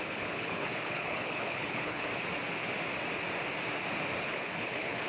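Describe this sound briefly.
Steady heavy rain falling, an even rushing hiss.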